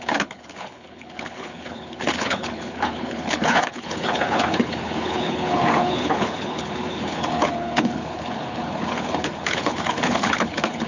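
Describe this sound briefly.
Lasco Roli 10 hydraulic screw cone splitter on a mini excavator boring into a large beech round: the wood cracks and splinters again and again as it is torn apart. Underneath runs the steady hum of the excavator and the splitter's hydraulic drive.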